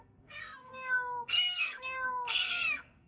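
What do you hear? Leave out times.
Cat meowing over and over, about nine short meows, each rising and falling in pitch.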